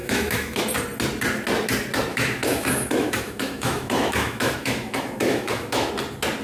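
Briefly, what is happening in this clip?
Rolling pin working paratha dough on a round metal rolling board, with rubbing strokes and light knocks of the pin.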